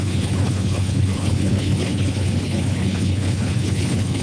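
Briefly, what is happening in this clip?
Steady, loud drone of a light propeller aircraft's engine and airflow heard inside the cabin in level flight.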